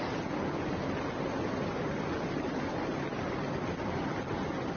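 Torrent of floodwater rushing down a street: a steady, dense rush of water.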